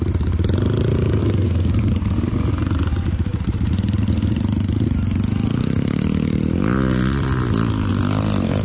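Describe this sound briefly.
Dirt-bike engine running under load, its pitch rising and falling with the throttle.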